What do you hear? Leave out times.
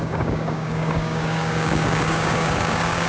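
Modified 9.8 hp outboard motor running steadily at half throttle, pushing a small aluminium dinghy at planing speed, with water rushing and spray hissing off the lower unit. Wind buffets the microphone.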